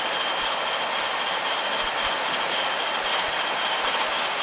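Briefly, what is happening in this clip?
Steady flight-deck noise of an Airbus A320 taxiing with its engines at idle: an even hiss carrying a faint constant high whine, with a few scattered low bumps.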